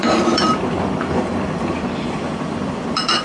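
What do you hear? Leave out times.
Ceramic soup spoon clinking against a ceramic soup bowl: a few light, ringing clinks, some in quick pairs.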